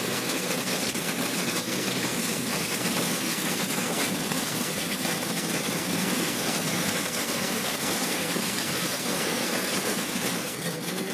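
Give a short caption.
Heavy rain beating on a moving car's windshield and roof, mixed with tyre spray and road noise: a dense, steady hiss.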